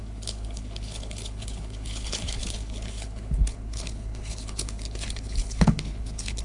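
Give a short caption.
Plastic card sleeves and rigid top loaders rustling and crinkling as a stack of sports cards is handled.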